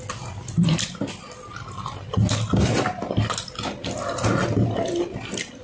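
A person eating rice and curry by hand: fingers mixing rice on a plate, with chewing and mouth sounds coming as irregular soft clicks and smacks.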